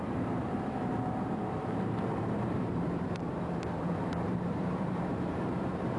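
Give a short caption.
Audi S3's turbocharged four-cylinder engine and tyre noise heard from inside the cabin while driving. The engine note shifts up and down in pitch a few times as the car speeds up and eases off.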